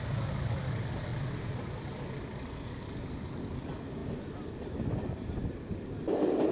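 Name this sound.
diesel locomotive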